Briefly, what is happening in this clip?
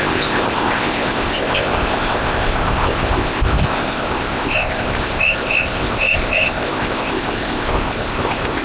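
Steady rush of flowing river water.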